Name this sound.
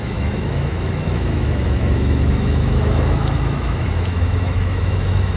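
passenger train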